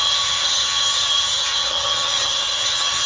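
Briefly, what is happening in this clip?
Electric fabric shaver (lint remover) running steadily as it shaves pills off a sweater, a high whine over a hiss.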